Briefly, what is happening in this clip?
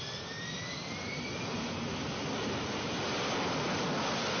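AV-8B Harrier's Rolls-Royce Pegasus turbofan running with a loud, rushing jet roar.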